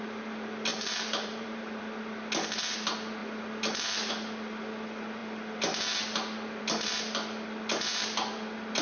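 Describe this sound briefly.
MIG welder stitch-welding a steel patch panel into a rusted-out truck fender.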